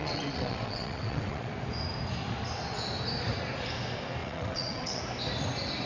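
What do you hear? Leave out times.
Basketball dribbled on a hardwood gym floor, with sneakers squeaking in short high chirps and the voices of players and spectators echoing in the large hall.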